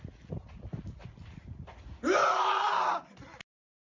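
Irregular thumps and rustling, then about two seconds in a man's loud scream held for nearly a second, rising in pitch at its onset. The sound cuts off dead just before the end.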